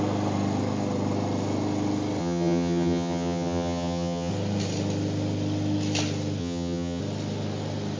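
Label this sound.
lawn mower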